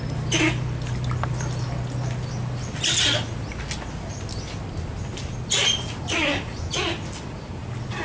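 Water splashing in a plastic tub as a young macaque swims and shifts about: several short splashes, the loudest about two and a half seconds in.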